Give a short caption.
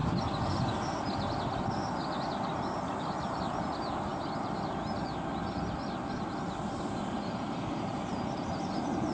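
Jet airliner climbing out after takeoff: a steady distant rumble from an FDA Embraer E-Jet's turbofan engines that swells slightly late on, with birds chirping.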